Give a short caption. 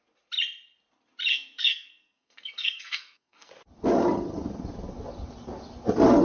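A run of animal calls.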